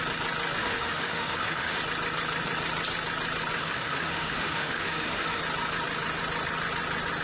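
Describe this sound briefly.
Sawmill's engine running steadily without load.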